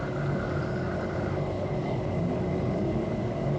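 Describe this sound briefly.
Steady mechanical hum with a low rumble, unchanging throughout.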